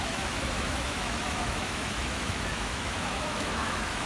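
Steady rushing hiss of falling water, with an uneven low rumble underneath.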